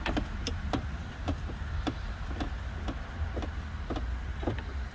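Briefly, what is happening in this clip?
Scattered plastic clicks and small knocks as a hose is worked off a camper's plastic water supply line fitting under a cabinet, over a steady low hum.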